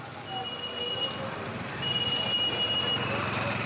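Busy street traffic of cycle rickshaws, bicycles and auto-rickshaws: a steady mix of engines, wheels and distant voices. A high, steady tone sounds twice, about half a second in and again about two seconds in.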